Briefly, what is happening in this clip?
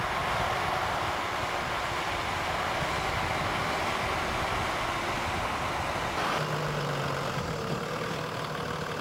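Off-road 4x4 vehicle engine running steadily under a rushing noise.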